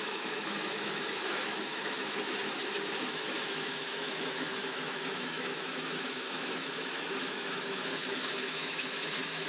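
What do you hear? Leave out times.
Electric motor-driven corn sheller running steadily while ears of dried corn are fed in and shelled, a constant loud mechanical whir with a steady hum and scattered small clicks.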